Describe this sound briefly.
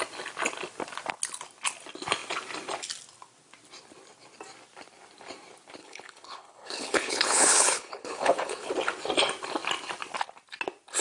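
A person chewing food close to the microphone, with wet smacking and crunching.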